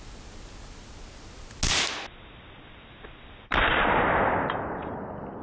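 Two gunshots from a scoped hunting gun, about two seconds apart, each a sharp crack; the second rings on and fades over about a second and a half.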